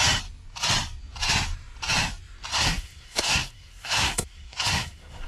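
Footsteps on dry dirt and leaf litter at a steady walking pace, about eight steps, with two sharp clicks in among them near the middle.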